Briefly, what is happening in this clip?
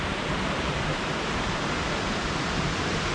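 Ouzoud Falls: the steady, even rush of falling water.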